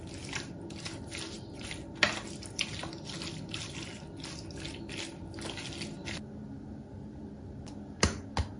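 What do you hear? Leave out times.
Metal spoon stirring raw diced chicken in a plastic tub: wet squishing, with sharp clicks of the spoon against the plastic.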